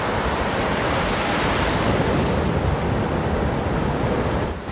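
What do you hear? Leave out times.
Heavy ocean surf: large waves breaking and rushing, with wind buffeting the microphone.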